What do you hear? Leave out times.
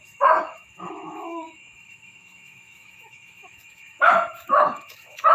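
Dog barking in short, sharp yaps.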